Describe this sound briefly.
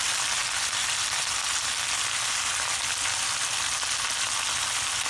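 Pork chops sizzling steadily in a ridged grill pan, with a few sharp clicks along the way.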